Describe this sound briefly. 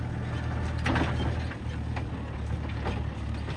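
Heavy diesel engine of working earth-moving machinery running steadily. Sharp knocks and clanks sound over it.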